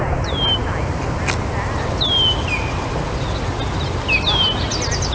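A bird's short, high whistled calls, each sliding down in pitch, repeated every second or so, with a quick run of higher notes about four and a half seconds in. A low, steady background rumble lies underneath.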